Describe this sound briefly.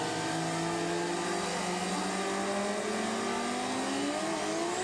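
Fox-body Ford Mustang drag car doing a burnout on slicks.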